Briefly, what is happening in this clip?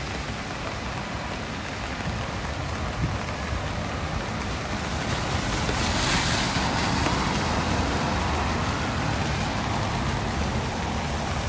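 Street traffic noise: a steady hiss and rumble with several vehicles passing close by.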